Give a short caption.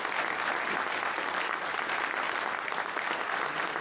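A large audience applauding, the clapping breaking out all at once and holding steady.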